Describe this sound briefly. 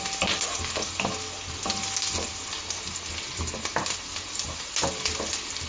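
Sliced onions sizzling in hot oil in a wok while a wooden spatula stirs them, scraping and knocking on the pan with some short ringing knocks.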